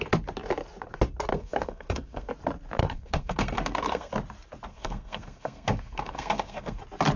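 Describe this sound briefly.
Plastic door-sill scuff plates of a Ford F-250 Super Duty being pried and pulled up by hand and with a trim removal tool: a string of sharp clicks and snaps as their retaining clips pop free, with plastic rattling between.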